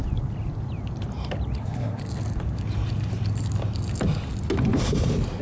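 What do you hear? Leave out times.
A steady low rumble.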